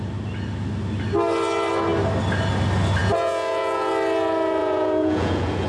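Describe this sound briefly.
Norfolk Southern diesel freight locomotive's multi-tone air horn sounding the grade-crossing signal: long, long, short, long, as the train approaches, with the rumble of the train growing louder. After the last blast, empty intermodal cars roll past on the rails with a steady noise. A few bird chirps come before and between the first two blasts.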